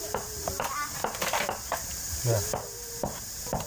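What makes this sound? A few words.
paving bricks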